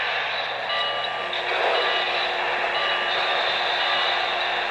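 Steady loud hiss from an O-gauge model train's sound system, with faint tones that come and go over it and a low hum beneath.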